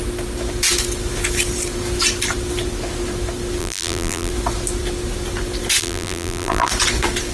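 Makeup setting spray misted from a pump bottle: four short hissing spritzes, the last two close together near the end.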